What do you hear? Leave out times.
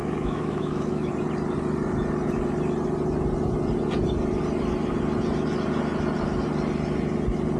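Sightseeing helicopter running, a steady drone with several held tones over a low rumble.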